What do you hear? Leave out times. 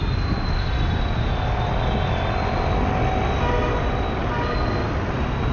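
Steady low road and engine rumble from a moving car in city traffic, with several short vehicle horn toots from the surrounding traffic.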